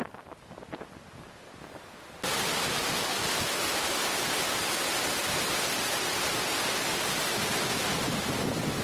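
Ocean surf breaking onto a sandy beach, a steady loud rush with wind buffeting the microphone, starting abruptly about two seconds in; before that only faint wind noise.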